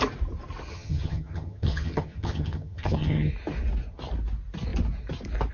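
Footsteps and handling noise from a handheld phone carried by a person walking through a house: an uneven low rumble with scattered small knocks and clicks. A short murmur of voice comes about halfway.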